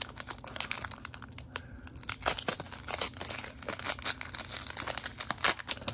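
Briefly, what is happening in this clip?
Foil Pokémon booster pack wrapper crinkling and being torn open by hand.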